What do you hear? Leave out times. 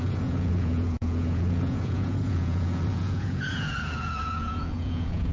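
Truck engine running loud and steady.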